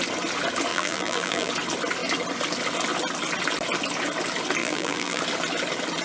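Steady trickle of water running through a PVC-pipe hydroponic grow tower.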